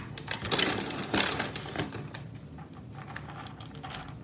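A plastic bag crinkling and rustling as it is handled: a rapid, irregular run of small crackles, busiest in the first two seconds and thinning out after.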